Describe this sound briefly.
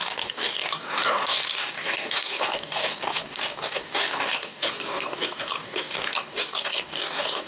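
Close-miked biting and chewing of crispy battered fish and fries: continuous crunching.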